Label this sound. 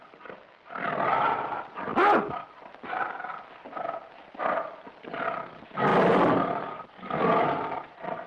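tiger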